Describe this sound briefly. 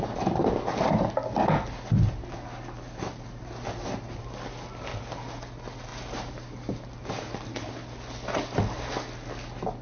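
Hands opening a cardboard box of autographed baseballs and pulling the ball out of its foil-lined plastic pouch.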